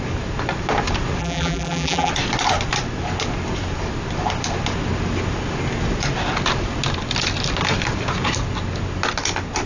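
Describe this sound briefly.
Irregular light clicks and taps, some in quick clusters, as a kitten bats a plastic pen around a desktop, with a steady low hum underneath.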